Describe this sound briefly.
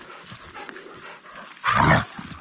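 Footsteps on dry grass and leaves.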